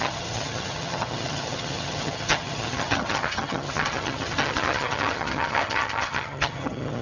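Paving bricks knocking and clattering against each other as they slide off a Tiger-Stone paving machine and settle into a herringbone surface, with many sharp knocks throughout. Under them runs the machine's low, steady motor hum, which drops away about halfway through and returns near the end.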